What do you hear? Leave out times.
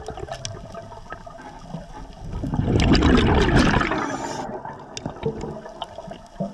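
Scuba diver breathing underwater through an Atomic regulator.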